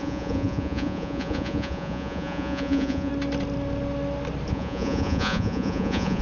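Case TV450 skid steer's diesel engine running with a steady drone, with scattered clanks and scrapes from the machine at work.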